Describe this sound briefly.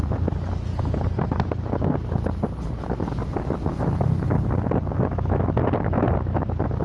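Motorcycle riding along a road, its engine running under the steady buffeting of wind on the microphone.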